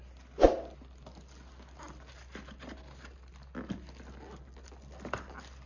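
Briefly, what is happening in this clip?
A product box and its packaging being opened and handled: scattered clicks and taps.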